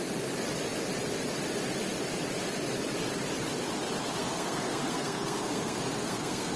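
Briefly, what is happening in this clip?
Waterfall, a steady rush of falling water.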